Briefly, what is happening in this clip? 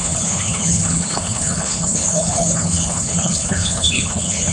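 Natural ambience of insects and birds.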